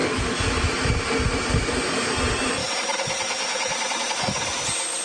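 Cordless drill spinning a 2¼-inch hole saw as its teeth cut into a 3/4-inch-thick wooden board, a steady grinding whine. About halfway the low rumble drops away, and near the end a high whine steps up in pitch.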